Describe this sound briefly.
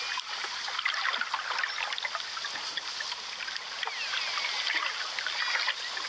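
Running water splashing and trickling steadily, with repeated chirping trills over it.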